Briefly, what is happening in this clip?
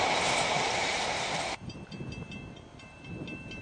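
Y-class diesel locomotive Y4 hauling a passenger train past at close range, its engine and wheels loud for a long stretch.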